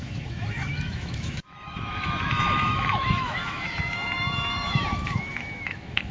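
Open-air background chatter, then after a sudden cut about two seconds in, several voices hold long overlapping calls that trail off downward.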